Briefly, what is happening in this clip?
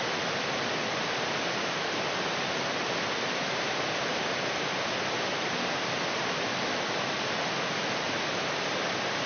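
Steady rush of flowing water.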